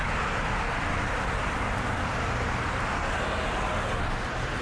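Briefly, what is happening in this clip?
Road traffic on a city street, steady.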